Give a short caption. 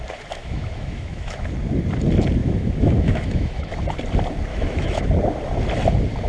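Muffled sloshing and splashing of shallow river water right at a GoPro in its waterproof housing, as someone wades upstream with the camera held low.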